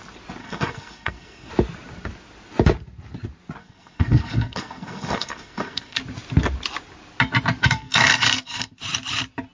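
Clamp-on tyre bead breaker being worked on an alloy wheel rim: irregular metal clicks, clanks and scrapes, with a quick run of rapid clicks about two-thirds of the way in, as the tyre bead is pushed off the rim.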